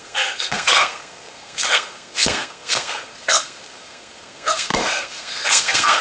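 A boxer puppy scrambling and bouncing on a couch: an irregular string of soft thumps and scuffles from its paws landing and pushing off the cushions, with a few deeper thuds among them.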